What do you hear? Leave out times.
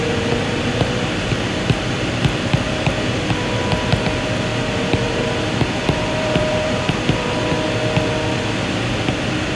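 A stylus tapping and sliding on a tablet's glass screen during handwriting, heard as irregular light ticks over a steady fan-like hum.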